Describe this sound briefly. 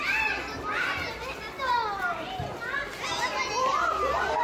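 A crowd of children playing, many high voices shouting and calling over one another without clear words.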